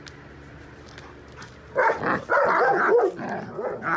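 Dogs play-fighting: a loud burst of barks and yips starts about halfway through and lasts about two seconds.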